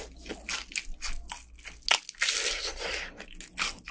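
Close-miked crunching and chewing of crispy fried chicken coating: a quick run of sharp crunches, thickening into a dense burst of crunching a little past halfway.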